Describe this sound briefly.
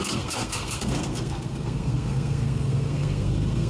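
Metal clanks and rattles of a small truck's aluminium rear box being opened, its tailgate and side panels let down.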